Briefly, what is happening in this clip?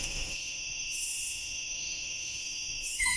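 Night ambience of crickets chirring steadily.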